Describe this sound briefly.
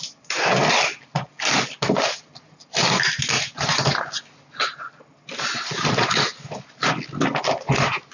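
Cardboard hockey card hobby boxes being taken out and stacked on a counter: irregular rustling, scraping and light knocks.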